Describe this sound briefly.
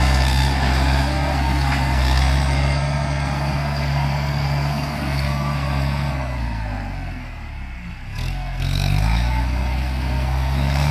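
Diesel tractor engine running under load as it pushes a front blade through brush and dry scrub.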